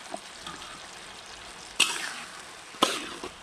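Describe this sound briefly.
Diced green beans and carrots sizzle steadily in a large metal wok.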